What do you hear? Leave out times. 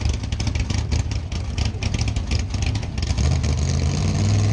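Drag-race car's engine running with a rough, choppy beat.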